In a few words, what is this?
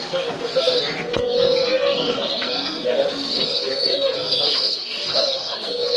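pigeon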